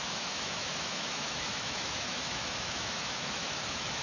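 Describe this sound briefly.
Water spilling over the Nagashino weir in a broad waterfall: a steady, even rush of falling water with no let-up.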